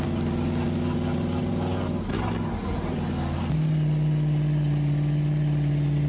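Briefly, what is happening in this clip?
Off-road rock crawler's engine running and revving up and down.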